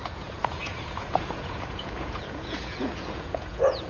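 Horses walking on a dirt track, their hooves giving soft, irregular thuds, with a somewhat louder sound near the end.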